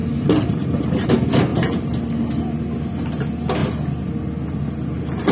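Hyundai excavator's diesel engine running steadily, with irregular sharp knocks and scrapes of its hydraulic breaker's steel tool against rock. The knocks come in a cluster a second or two in, once about three and a half seconds in, and loudest near the end.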